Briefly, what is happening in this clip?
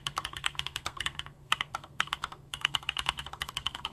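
Fast, continuous typing on a mechanical keyboard with lubed linear Vortex Frankenswitches on an aluminium top-mount plate, under PBT Cherry-profile keycaps.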